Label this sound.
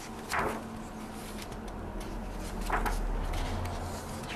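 book pages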